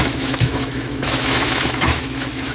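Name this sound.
knife cutting paper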